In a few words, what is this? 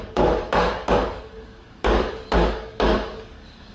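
railing assembly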